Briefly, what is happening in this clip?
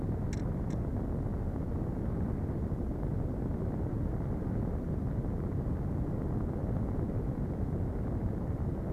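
Steady rush of wind over the onboard camera microphone of a Slow Stick RC plane gliding with its motor throttled back, with no motor whine. A few faint short ticks come through now and then.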